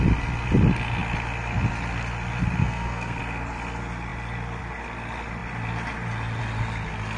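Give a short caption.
Old International tractor's diesel engine running steadily under load while pulling a rotary tiller, heard from a distance, with irregular low buffets of wind on the microphone.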